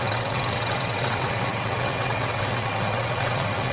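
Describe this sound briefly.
Metal lathe spinning a fly cutter that takes a facing cut across a metal clamp block: a steady machining noise over a motor hum.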